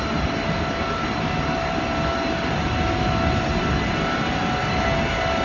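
SL X60B electric commuter train (Alstom Coradia Nordic) pulling out and gathering speed, a steady rumble of wheels and running gear with a steady whine of several tones from its electric drive.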